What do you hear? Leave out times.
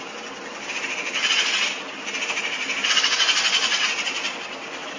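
Eurasian magpies chattering.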